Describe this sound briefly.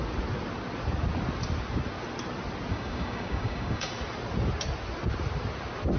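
Scattered metallic clicks and clinks as a wrench works the turbocharger's mounting bolts on a diesel engine.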